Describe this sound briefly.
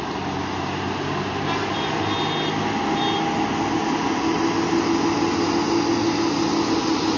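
Diesel engines of heavily loaded lorries labouring in low gear around a steep hairpin bend.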